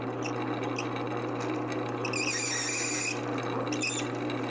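Small bench metal lathe running with a twist drill cutting into a spinning Maytag engine carburetor cap, the motor humming steadily under the noise of the cut. A high squeal from the bit comes in a little past two seconds and lasts about a second, with short scrapes before and after; the bit is cutting dry, without oil.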